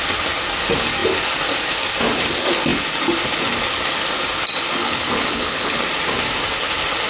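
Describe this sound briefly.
A tuna, onion and tomato mixture sizzling steadily in a non-stick frying pan over a gas flame, with a few sharp clicks now and then.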